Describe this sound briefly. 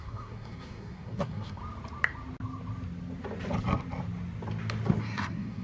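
Kitchen knife blade punching into and prying open the lid of a tin can: a scattered series of short, sharp metallic clicks and scrapes over a steady low hum.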